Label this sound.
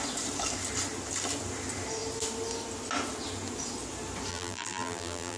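frying spices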